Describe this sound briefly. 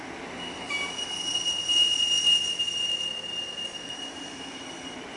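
MARC bilevel commuter coaches rolling slowly past on steel wheels with a rumble.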